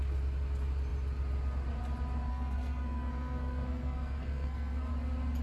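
Steady low mechanical rumble with faint steady hum tones above it.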